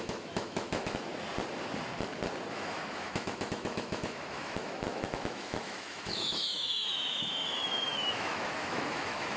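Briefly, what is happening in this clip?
Continuous fireworks: rapid bangs and crackling from firecrackers and aerial shells, with several whistling fireworks whose pitch falls away.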